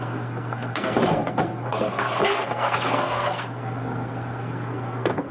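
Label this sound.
baking sheet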